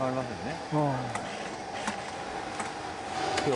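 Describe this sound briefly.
Garment factory background of running sewing machines: a steady machine hum.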